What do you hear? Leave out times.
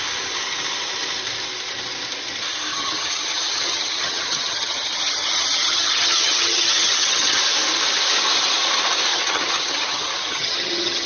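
Märklin HO model F7 diesel locomotive and its freight cars running on metal model track: a steady whirring, rattling hiss of the motor and wheels on the rails.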